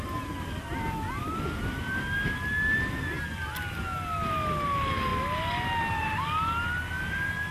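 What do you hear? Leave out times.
Airport fire truck siren wailing.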